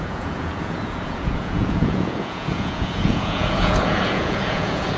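Silver Airways ATR-72 turboprop airliner on final approach, its engines and propellers growing louder about halfway through as it draws nearer.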